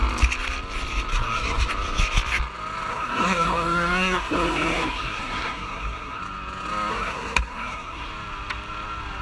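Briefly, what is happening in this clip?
Off-road vehicle engine revving up and down repeatedly as it is ridden, over a steady low rumble.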